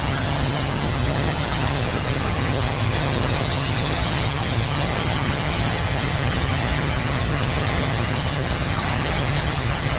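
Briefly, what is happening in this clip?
Many fountain water jets splashing steadily back into a shallow pool, with a low rumble of road traffic underneath.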